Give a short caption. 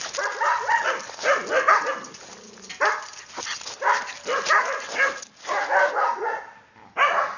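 Rat terrier barking and yipping excitedly in repeated high-pitched bursts, with rustling and scuffing steps in dry leaves under them.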